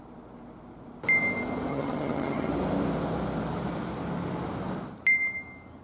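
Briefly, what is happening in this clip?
Outdoor road traffic: a quiet steady background.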